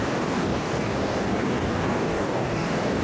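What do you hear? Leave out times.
Ocean surf breaking and washing up the sand close by: a steady rush of waves.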